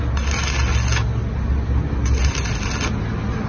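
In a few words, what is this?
arc welder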